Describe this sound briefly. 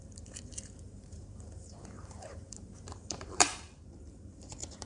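Clear packing tape being handled and pulled off its roll: scattered sharp clicks and short crackling peels.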